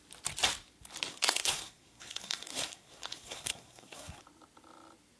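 Cream cheese slime with foam beads being stretched and squeezed by hand, giving irregular clicks and crackles, described as "so clicky". The clicking thins out near the end.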